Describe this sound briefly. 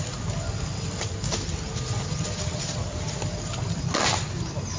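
Long-tailed macaques splashing in shallow pond water at the bank: a few brief splashes.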